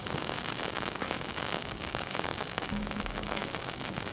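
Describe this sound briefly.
A candle wick and a burning matchstick close up, giving a steady hiss with many faint, irregular crackles.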